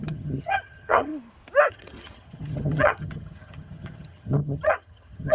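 A series of about seven short, sharp animal calls at irregular intervals, each rising and falling in pitch, with low rumbling and thumps in between.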